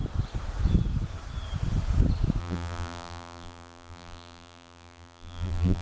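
Wind gusting on the microphone as a low, uneven rumble that fades out about halfway through, with a few faint high chirps above it.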